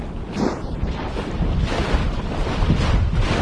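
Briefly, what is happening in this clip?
Wind buffeting the microphone, with a continuous rumble and uneven gusts, over small waves breaking and washing on a sandy shore.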